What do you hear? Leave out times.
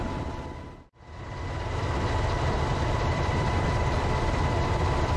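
Steady engine and rotor noise heard from aboard an aircraft in flight, with a constant whine over a low rumble.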